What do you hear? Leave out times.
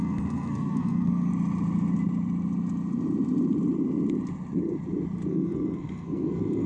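A boat's engine and propeller heard underwater.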